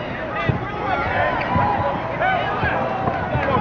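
Fairly quiet arena crowd hubbub under live basketball play, with many short sneaker squeaks on the hardwood and a couple of thumps from the ball or players' feet.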